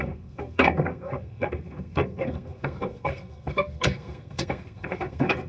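Irregular small clicks and scrapes of metal as a CNG fuel filter canister is turned onto its threads by hand, over a low steady rumble.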